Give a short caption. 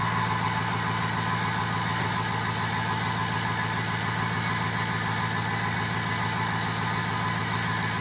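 Ford 6.0 Powerstroke V8 turbo-diesel idling steadily at the tailpipe during its cold-start warm-up, after sitting unplugged in freezing weather.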